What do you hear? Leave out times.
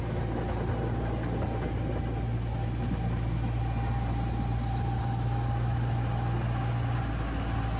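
Park train running along its track: a steady low rumble.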